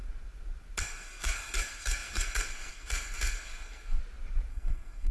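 KWA USP .45 gas blowback airsoft pistol firing eight quick shots over about two and a half seconds, starting about half a second in. A few fainter knocks follow near the end.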